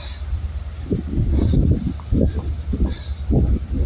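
Wind buffeting the handheld camera's microphone: a continuous low rumble, with irregular muffled gusts from about a second in.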